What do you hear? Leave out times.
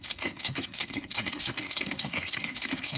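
3/8-inch ratchet clicking rapidly as it is swung back and forth, loosening a spark plug through extensions from the head of a Ford 5.4L two-valve modular V8. No screeching or cracking can be heard from the plug.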